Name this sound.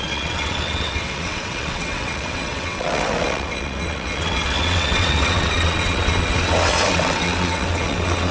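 diesel locomotive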